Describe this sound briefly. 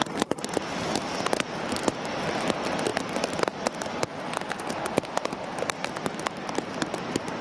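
Rain falling close to the microphone: a steady, dense run of quick ticks from the drops.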